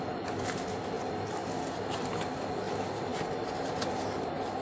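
Steady rushing background noise, with a few faint clicks and rustles from welding goggles and a leather welding glove being handled and pulled on.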